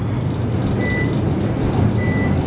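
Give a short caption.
Inside a moving Otis high-rise elevator car: a steady low hum with travel noise building as the car runs.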